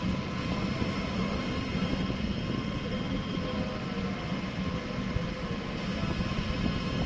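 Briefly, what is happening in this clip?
Large Delta WASP 3MT delta 3D printer running a print: a steady whir from the fans and motors of its pellet-extruder head, with several constant tones over a level hum.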